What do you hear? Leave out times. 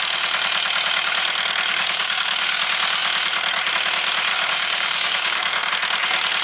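Diesel engine of a 1973 JCB 3D backhoe loader running steadily while the front loader lifts its bucket and lowers it again.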